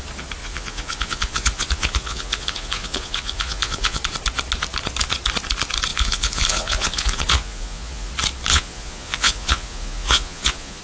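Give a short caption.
Fingertips and nails tapping and scratching quickly on the bottoms of two small white planter pots, a dense run of light clicks.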